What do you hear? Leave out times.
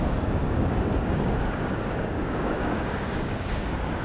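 Steady rush of wind on the microphone of a hang glider in flight, with a variometer beeping in short notes whose pitch shifts up and down as the climb rate changes.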